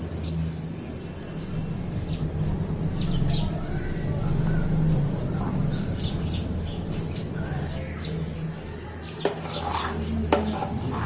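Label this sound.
spoon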